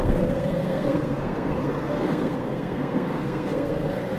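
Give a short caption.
Longboard wheels rolling on asphalt: a steady rumble, broken now and then by short knocks as the board runs over bumps and the rider's foot pushes off the road.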